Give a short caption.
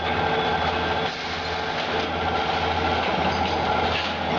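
Chain flash butt welding machine at work: a steady electrical hum with a dense, even noise over it from the flashing weld.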